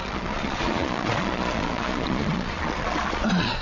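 Wind on the microphone and sea surf washing against rocks, a steady rushing noise, with a short vocal grunt about three and a half seconds in.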